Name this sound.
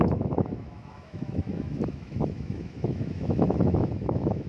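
wind noise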